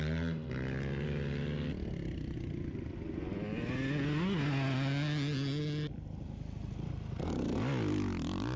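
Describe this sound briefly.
Dirt bike engines revving hard and falling back under load, the pitch rising and dropping again and again, with abrupt switches from one bike to another.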